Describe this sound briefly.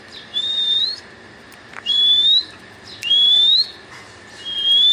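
Young green parakeet calling.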